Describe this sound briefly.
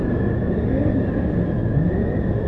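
Distant vehicle noise over a steady low rumble.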